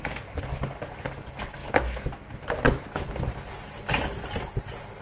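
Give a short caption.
Unpacking a keyboard: plastic wrap crinkling and rustling, with cardboard packaging being handled. Scattered sharp knocks of the keyboard and box against the table.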